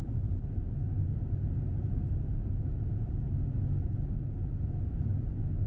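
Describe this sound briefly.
In-flight cabin noise of an Airbus A350-900 airliner: a steady, loud low rumble that stays even throughout, with no changes in pitch or level.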